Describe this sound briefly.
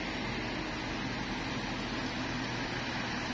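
Diesel engines of loaded Mitsubishi Fuso heavy cargo trucks labouring up a hill grade, a steady low drone.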